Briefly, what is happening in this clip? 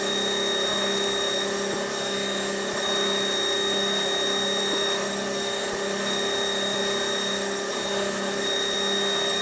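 A woodshop machine motor running steadily, a constant hum with a high whine and no cutting load.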